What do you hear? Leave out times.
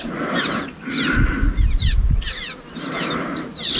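Birds calling.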